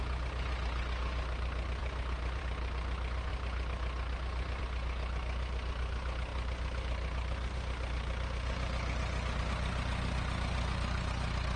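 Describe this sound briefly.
The 2.3-litre four-cylinder diesel engine of a McCormick International B275 tractor runs steadily under load, pulling a two-furrow trailed plough, heard close up from on the tractor.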